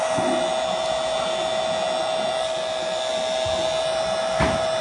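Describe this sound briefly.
Wagner HT3500 heat gun running steadily, a constant motor whine with the hiss of hot air blowing on a shrink sleeve label. A few light clicks sound over it.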